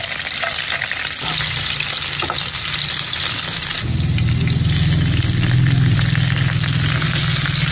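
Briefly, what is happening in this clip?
Chicken pieces frying in hot palm oil in a frying pan.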